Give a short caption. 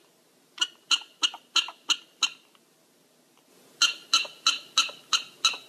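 Prairie dog giving short, sharp, high-pitched barks in quick runs.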